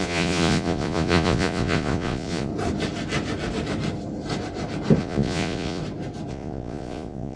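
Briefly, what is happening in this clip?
Serrated bread knife sawing back and forth through a crusty bran chapata loaf, cutting it in half lengthwise, in quick, even rasping strokes.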